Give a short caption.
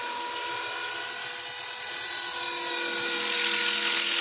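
Electric 450-size RC helicopter (HK 450 PRO TT) in flight: a steady high-pitched whine of motor, gears and rotor with several overtones, its pitch wavering slightly as it manoeuvres.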